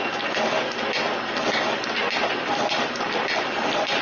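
Rhodes metal shaper running, its ram stroking back and forth, with a steady motor and drive noise and a sharp click repeating a little under twice a second.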